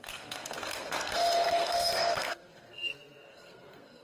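Small tracked robot rover on gravel: a rapid, irregular crackle of stones crunching and clicking under its tracks, joined about halfway through by a steady electric motor whine, all stopping suddenly after about two and a half seconds.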